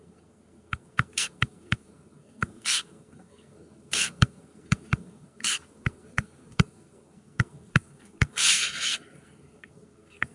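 Stylus writing on a tablet: irregular sharp taps as the pen tip meets the surface, with a few short scratchy strokes, the longest about eight and a half seconds in.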